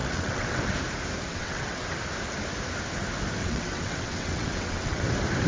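Heavy thunderstorm rain pouring steadily, with a brief low rumble near the end.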